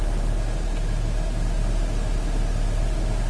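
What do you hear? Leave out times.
Steady engine and road noise inside a moving Jeep Grand Cherokee.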